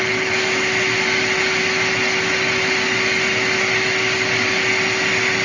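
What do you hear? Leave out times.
BKM 4 reed profiling machine running as it cuts the back of a cane clarinet reed.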